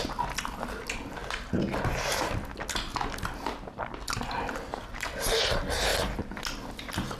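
Close-up eating sounds of two people eating beef curry and rice by hand: chewing and biting with many small mouth clicks and brief noisy bursts.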